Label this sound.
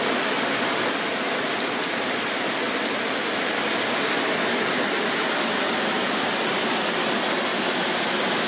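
river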